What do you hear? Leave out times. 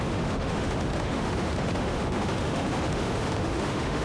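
Supercharged MEV Exocet's Mazda MX-5 four-cylinder engine running hard at track speed, heard from the open cockpit and mixed with heavy wind buffeting on the microphone. The sound is loud and steady.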